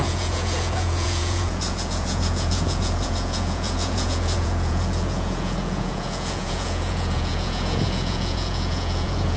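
Sportfishing boat's engines running with a steady low drone under the rush of wake and wind. A fast, even high ticking runs for a few seconds from about one and a half seconds in.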